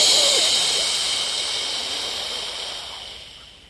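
A woman's long exhaled "shhh", the liver sound of the Taoist Six Healing Sounds, a steady hiss of breath that fades out near the end.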